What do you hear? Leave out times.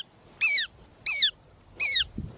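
Shikra calling over its prey.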